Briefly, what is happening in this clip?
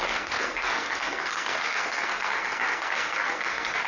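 Audience applause.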